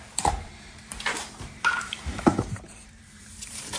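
Hands handling a small plastic lens guard and cardboard packaging on a desk: a handful of light clicks and taps in the first three seconds, then quieter.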